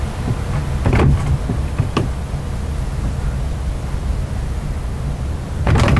Šlavantai, Lithuania - Outdoor toilet cabin creaking in the wind
A combined stereo field and dual contact microphone recording of a wooden outdoor toilet interior, creaking against the pressure of wind. Contact microphone input is boosted, accentuating the character of wooden constructions brushing against each other.